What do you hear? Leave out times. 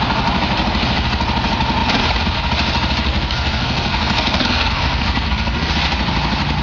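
An engine running steadily at an even speed, its pulsing unbroken and unchanging in level.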